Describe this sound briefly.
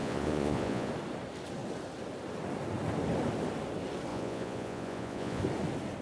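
Waves washing on a shore.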